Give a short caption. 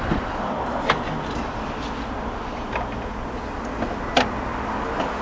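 An air compressor being worked into place on a bus engine, with hand tools: several sharp knocks and clicks of parts and tools against the engine.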